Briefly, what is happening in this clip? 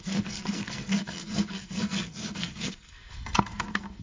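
Farrier's rasp filing a horse's hoof.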